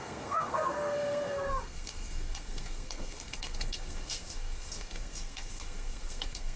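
A single long animal call with a short curling start and then a held tone, about a second long. From about two seconds in, a wood fire crackles in a metal stove: irregular sharp pops and clicks over a low hum.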